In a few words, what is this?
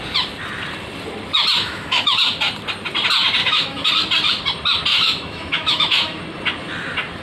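bird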